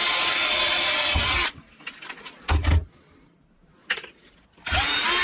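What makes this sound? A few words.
cordless drill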